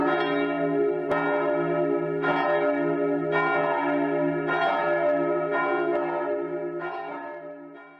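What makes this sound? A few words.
church bell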